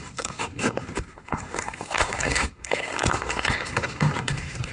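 Easy-open retail packaging being pried and torn open by hand: irregular crackling, crinkling and sharp snaps. The perforated tear-open section is not tearing cleanly.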